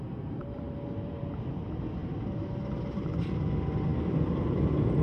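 Diesel locomotive rumbling past close by, growing louder as it draws level. A faint steady tone sounds on and off about every two seconds.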